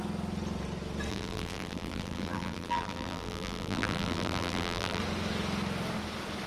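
Maruti 800's small three-cylinder petrol engine running as the car creeps along at low speed, its hum shifting in pitch a few times, with a hiss of rain on wet paving.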